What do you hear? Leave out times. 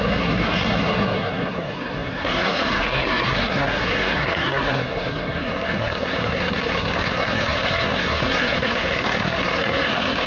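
1933 Fordson Model N tractor's four-cylinder engine running as it is driven, its note shifting a few times.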